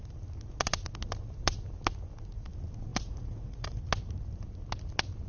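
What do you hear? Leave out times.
Wood campfire crackling, with irregular sharp pops and snaps over a low rumble from the burning fire.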